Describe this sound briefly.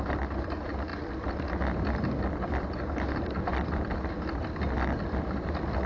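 Riding noise from a 2020 Trek Dual Sport 4 hybrid bicycle: a steady rumble of wind on the microphone over the rolling of the tyres.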